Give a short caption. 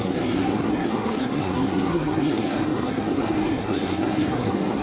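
Boeing 737-800 airliner rolling out on the runway after touchdown, heard inside the cabin as a loud, steady rush of engine and wheel noise.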